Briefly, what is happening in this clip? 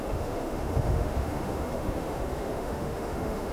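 Open-field outdoor ambience: a steady wind rush over grass, with short series of high, quick chirps coming and going throughout.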